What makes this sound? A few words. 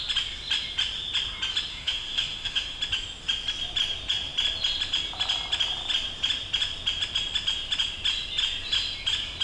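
animal chorus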